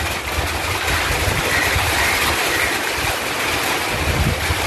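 Storm wind gusting against the microphone, making low buffeting rumbles over a steady rushing hiss; the gusts ease for a moment around the middle.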